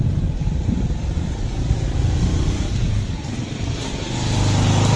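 Uneven low rumbling, then a motor vehicle's engine approaching, its steady hum growing louder over the last second or so.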